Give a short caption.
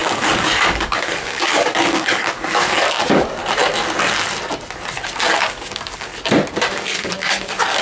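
Latex twisting balloons squeaking and rubbing against each other and against the hands as they are squeezed and twisted into bubbles.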